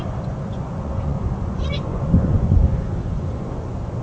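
Wind rumbling on the microphone, with a few brief high-pitched chirps near the start and about two seconds in.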